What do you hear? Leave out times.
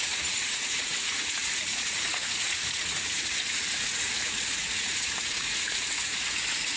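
Hailstorm: small hailstones mixed with rain pelting a wooden deck in a steady, dense patter of fine ticks.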